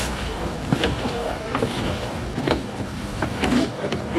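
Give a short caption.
Wooden paddles scooping and tossing a heap of small syrup-coated oranda puffs in a large steel pan, making irregular scrapes and clatters as the puffs tumble and the paddles rake across the metal, over a steady low hum.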